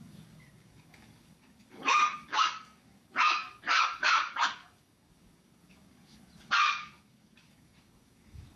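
A dog barks seven times in short, sharp barks: two about two seconds in, then a quick run of four, then one more near the end.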